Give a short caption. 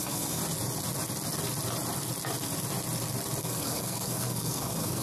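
Sliced onions sizzling in hot oil in a frying pan, stirred with a spatula, with a light click of the utensil against the pan now and then.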